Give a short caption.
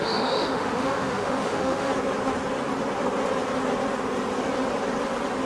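Many honeybees buzzing steadily around an opened hive: a continuous, even hum of bees in flight.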